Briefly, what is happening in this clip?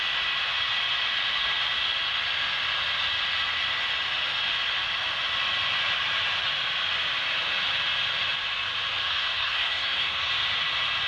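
Steady whirring noise with a few thin, unchanging whine tones: the running sound of HO-scale model locomotives and cars rolling along the track.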